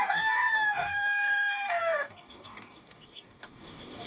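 A rooster crows once, a long call of about two seconds that rises, holds and drops away at the end.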